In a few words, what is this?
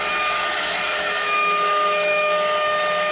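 CNC router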